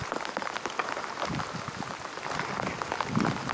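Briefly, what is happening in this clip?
Rain falling: a steady patter with many separate drops ticking sharply throughout.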